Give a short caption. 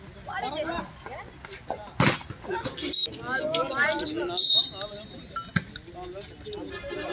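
Spectators' voices and chatter, with a few sharp slaps of a volleyball being hit by hand.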